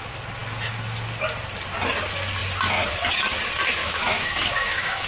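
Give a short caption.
Chopped onions and green chillies sizzling in hot oil in a clay pot, with a steady hiss, while a steel ladle stirs and scrapes against the pot in several short spells. The onions are being sautéed until golden.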